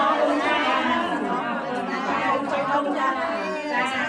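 Several women talking at once in a large hall: overlapping chatter.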